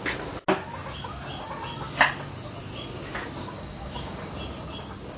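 Steady high-pitched chorus of insects, with a few faint short chirps and one brief sharp call about two seconds in.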